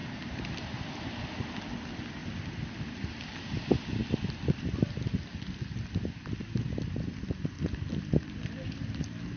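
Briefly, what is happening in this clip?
Wind buffeting the microphone over outdoor street ambience, with irregular low knocks and rumbles.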